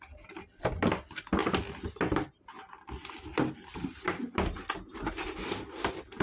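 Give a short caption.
Cardboard toy box and its plastic packaging being handled and opened: irregular rustling, scraping and sharp clicks.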